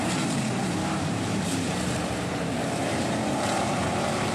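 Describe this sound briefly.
Several sprint car engines running hard around a dirt oval, a dense steady drone whose pitch wavers up and down as the cars go around.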